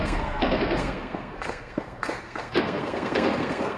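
Automatic gunfire: several short bursts of rapid shots, one after another.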